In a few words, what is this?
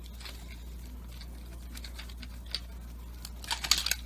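LEGO bricks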